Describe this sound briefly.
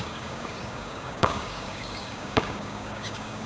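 Basketball being dribbled on an asphalt court.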